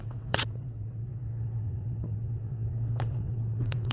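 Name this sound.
coffee brewer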